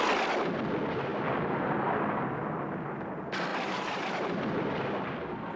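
Thunder: a loud crash that rolls and rumbles, a second sharp crack nearly three and a half seconds in, then rumbling away and fading near the end.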